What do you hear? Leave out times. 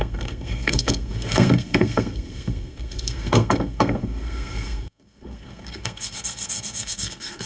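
Rapid ratcheting clicks of a snap-off utility knife's blade being slid out.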